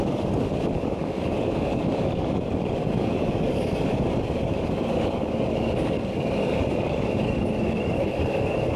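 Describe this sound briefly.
Triumph Thunderbird 900's three-cylinder engine running as the motorcycle is ridden at road speed, under a heavy rush of wind noise.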